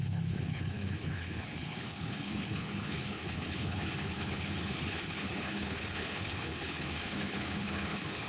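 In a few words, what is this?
concrete mixer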